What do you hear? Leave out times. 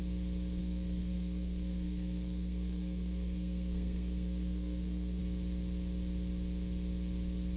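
Steady mains hum over a layer of hiss.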